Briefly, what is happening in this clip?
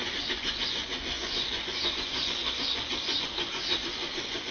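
Double Fairlie steam locomotive working uphill towards the station, its exhaust a fast, even chuffing that grows steadily louder as it approaches.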